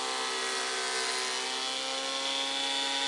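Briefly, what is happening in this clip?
Benchtop planer-thicknesser running and face-planing oak, its motor whine sagging in pitch a few times as the cutter block takes load on each pass.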